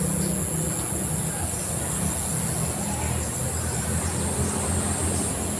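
Steady outdoor ambience: a low rumble with a constant high-pitched hum above it.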